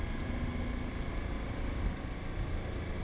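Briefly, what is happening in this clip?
Suzuki V-Strom 1000 motorcycle running at a steady cruise while being ridden, its V-twin engine note holding even with slight, slow rises and falls in pitch.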